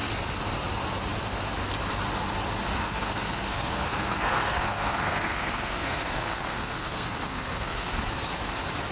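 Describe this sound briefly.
Steady, high-pitched chorus of insects.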